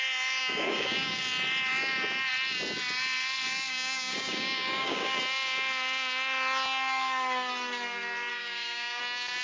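Snowmobile engine running steadily as it climbs the trail, a buzzing drone that drops a little in pitch near the end as the sled passes close by. A few gusts of wind noise rush over it.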